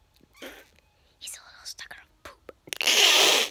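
A child's breathy, whispered vocal noises in short puffs, then a loud hissing burst of breath lasting nearly a second about two and a half seconds in.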